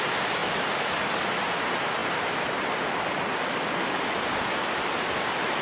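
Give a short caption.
Atlantic surf breaking on a sandy beach, a steady rush of waves. A few brief low bumps come through.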